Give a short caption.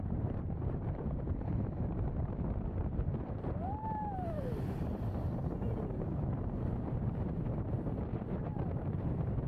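Keeway K-Light 202's V-twin engine running steadily at road speed, with wind rushing over the helmet-mounted microphone.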